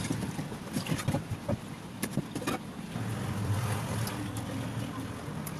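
Raw shrimp tipped from a plate into a stainless steel bowl in a steel sink, with a few sharp clicks and knocks as they drop and the plate is set down on the steel. After that come faint handling sounds of shrimp being peeled over a low steady hum.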